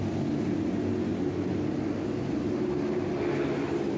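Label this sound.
engine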